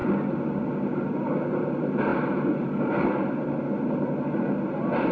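Narrow-gauge steam tank locomotive running slowly: a steady rushing noise with a few exhaust chuffs about two, three and five seconds in.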